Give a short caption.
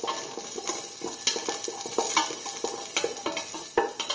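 Whole shallots and fennel seeds sizzling in hot oil in a stainless steel pan while being stirred, with frequent scrapes and clinks of the stirring utensil against the metal pan.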